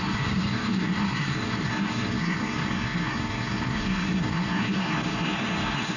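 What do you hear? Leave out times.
CNC vertical wire foam cutting machine running steadily while its vertical wire cuts grooves into a foam sheet: an even mechanical hum with a hiss.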